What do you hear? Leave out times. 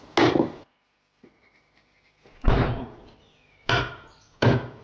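A cleaver chopping raw beef bones on a thick wooden chopping block: about six sharp, heavy blows at uneven intervals.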